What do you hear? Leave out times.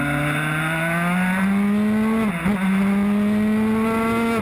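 Yamaha YZ85 two-stroke single-cylinder engine in a 1994 Honda RS125 road racer, run hard around a track.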